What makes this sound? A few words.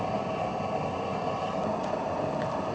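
hammer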